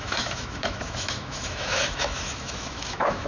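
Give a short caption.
Paper pages of a paperback coloring book rustling and being handled, with a few short crisp rustles.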